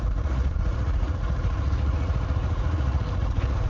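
Single-cylinder commuter motorcycle running steadily at low speed, heard from the rider's chest-mounted phone with heavy wind rumble on the microphone.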